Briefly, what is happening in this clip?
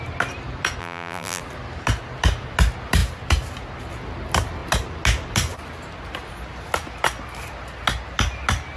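A mallet knocking tent pegs into the ground.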